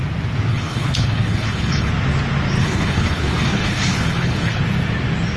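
A steady low rumble of background noise with three sharp clicks.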